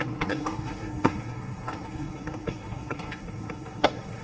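Irregular sharp clicks and taps, a dozen or so scattered through, the loudest about four seconds in, over a faint low background murmur.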